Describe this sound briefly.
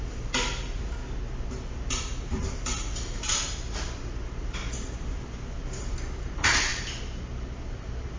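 A series of short, irregular knocks, clicks and rustles.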